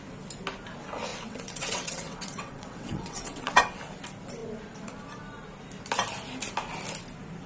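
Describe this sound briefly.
Spoon scraping and clinking against a plastic bowl while whipped cream is scooped into a plastic piping bag, with light rustling of the bag.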